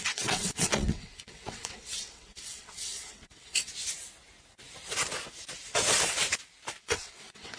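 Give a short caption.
Hands handling polyester mesh packing cubes, with fabric rustling and zippers being run along them.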